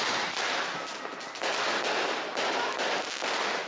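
Firecrackers going off: a rapid, irregular run of loud bangs, each trailing off briefly.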